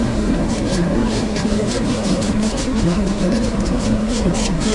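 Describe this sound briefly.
Paintbrush scrubbing back and forth on a primed canvas, blending acrylic paint across the sky.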